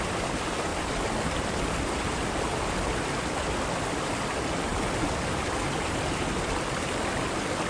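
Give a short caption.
Bronze duck water fountain: falling water splashing with a steady, even rush.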